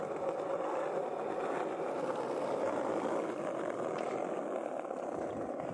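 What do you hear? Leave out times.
Skateboard wheels rolling over stone paving.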